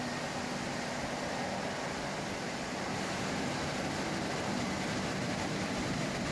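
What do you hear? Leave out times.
Automatic gantry car wash running over a car.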